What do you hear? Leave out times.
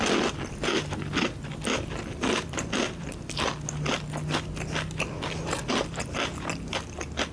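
Close-miked eating sounds of crispy fried chicken: chewing, with crunchy bites into the fried coating.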